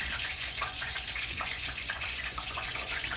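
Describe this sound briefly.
Tacos deep frying in very hot oil: a steady sizzle with small crackles and pops throughout.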